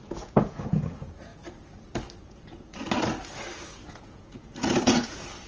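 A cardboard box being picked up and handled on a wooden tabletop: a few light knocks and two short rustling scrapes, one about two and a half seconds in and one near the end.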